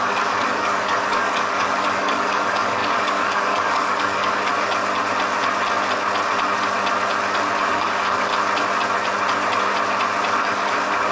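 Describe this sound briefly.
Myford lathe running steadily, turning the base circle of a silver-steel camshaft cam at a light 5 thou cut. A steady machine hum with a fast, regular ticking throughout.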